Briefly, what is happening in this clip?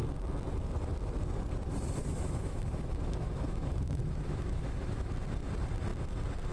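Steady low rumble of a car driving at road speed, heard from inside the cabin: tyre and engine noise.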